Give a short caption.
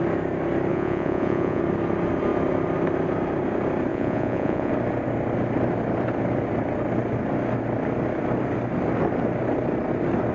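ATV engine running steadily under way on a gravel trail, heard close from the machine itself.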